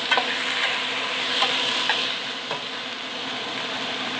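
Chicken pieces sizzling in hot oil with sautéed garlic and onion in a pot, stirred, with a few light clicks of the utensil against the pot.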